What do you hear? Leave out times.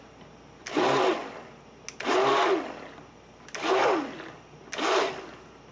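Stick blender pulsed in a pitcher of soap batter to mix in brown colourant.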